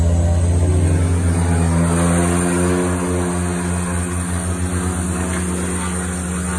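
Twin turboprop engines and propellers of a DHC-6 Twin Otter seaplane, running loud as heard from inside the cabin. About one and a half seconds in, the sound eases slightly and a steady pulsing beat between the two propellers sets in.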